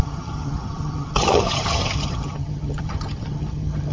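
A small spotted bass released back into the lake with a single splash about one and a half seconds in.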